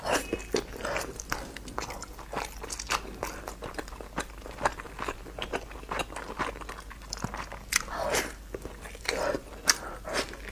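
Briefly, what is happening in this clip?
Close-miked eating sounds: wet chewing, biting and mouth smacking on soft, sticky rice dumplings coated in dark syrup. Many short clicks run throughout.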